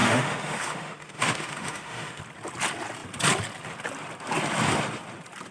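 Irregular rustling and sloshing with a few short knocks as a cut-open plastic jerrycan and plastic sheeting are handled in a fishing boat's fish hold.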